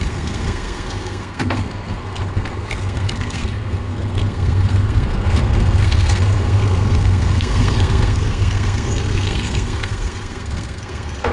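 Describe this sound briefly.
Wind buffeting a handlebar-mounted GoPro's microphone while riding a bicycle, with road and tyre noise underneath. It swells louder in two long stretches, and a couple of sharp clicks or rattles stand out.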